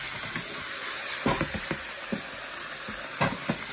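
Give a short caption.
Tap water running in a steady stream into a plastic basin of mung beans, filling it.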